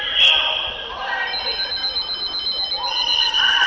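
Shrill referees' whistles: a short blast about half a second in, then a rapid pulsing trill from about a second and a half, and a held blast near the end, over crowd chatter in a large hall.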